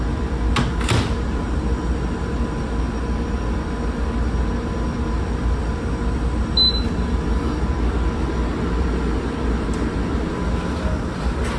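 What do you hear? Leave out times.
Steady low rumble of a ferry's engines, with a few sharp clunks from a microwave door being opened and shut and two short high beeps from the microwave's keypad.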